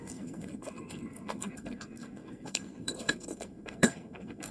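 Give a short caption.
Close-up eating sounds: bites and chewing of crispy fried chicken and noodles, with many scattered sharp clicks of metal chopsticks and tableware.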